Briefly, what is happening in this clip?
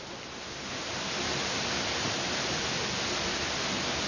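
Waterfall pouring through a hole in a rock bluff overhang and splashing onto the rocky pool below: a steady rushing hiss.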